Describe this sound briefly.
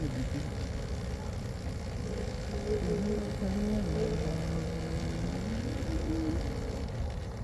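Steady low rumble of wind and movement while riding a bicycle, under voices of people talking nearby.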